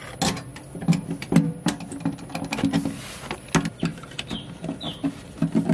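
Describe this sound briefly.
Irregular clicks, knocks and rattles of hands fitting the flex hose and hose clamp onto a van's grey water tank from underneath.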